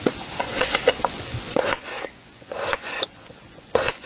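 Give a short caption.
A knife chopping fresh coriander leaves on a cutting board in quick, uneven strokes, with short runs of three or four bird calls among them.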